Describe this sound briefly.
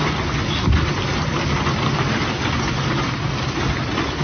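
Steady low hum and hiss.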